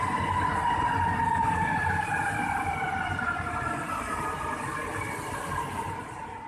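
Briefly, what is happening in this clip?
MRT-3 CKD Tatra light rail train running on the viaduct, its motors whining in two tones that slide slowly down in pitch and fade as it goes away, over a steady rumble of road traffic.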